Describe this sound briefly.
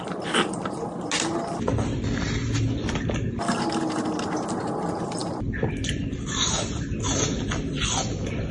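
Crunchy biting and chewing of raw apple slices, with many small crackly clicks and a few sharper knocks.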